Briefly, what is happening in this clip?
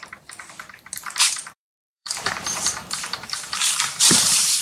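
Scattered crackling and rustling of dry leaves and grit as long-tailed macaques and a newborn baby move about on the dirt ground.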